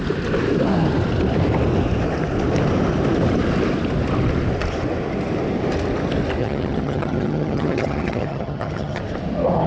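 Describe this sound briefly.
Ocean swell washing and breaking against a sandstone rock ledge, a steady rushing mixed with wind buffeting the microphone.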